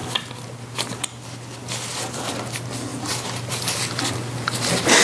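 A plastic protective cap being pressed onto a fitting port of a power steering pump by gloved hands: faint scattered clicks and handling rustles, with a short, louder rustle near the end.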